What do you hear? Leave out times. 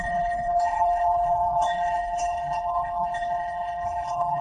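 Tuned metal chimes struck one after another, each note ringing on and slowly fading so the notes overlap into a sustained chord.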